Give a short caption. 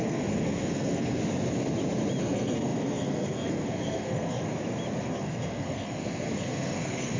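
Ocean surf crashing and washing up a sandy beach: a steady, deep rushing noise that swells louder a few times as bigger waves break.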